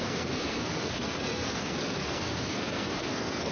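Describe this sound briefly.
White water rushing and churning down a small cascade in a stream: a steady, full rush of water.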